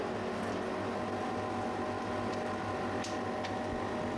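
Steady mechanical hum of running repair equipment, with two short clicks about three seconds in.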